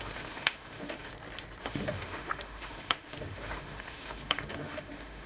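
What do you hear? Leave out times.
Spaghetti stew simmering in a terracotta cazuela, stirred and tossed with two wooden spoons: a steady bubbling hiss broken by scattered sharp clacks of the wooden spoons against the clay dish.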